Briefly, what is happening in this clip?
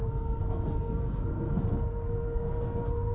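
Island Line Class 484 electric train running along the track, heard from on board: a steady rumble with a motor whine slowly rising in pitch, and scattered clicks from the wheels over the rails.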